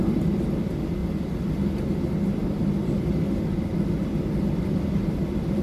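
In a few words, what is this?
jet engine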